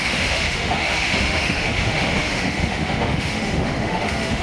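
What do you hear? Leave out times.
Multi-tone air horn of the leading ZCU-20 diesel locomotive.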